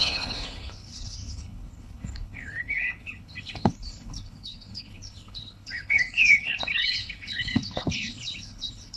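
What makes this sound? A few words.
songbird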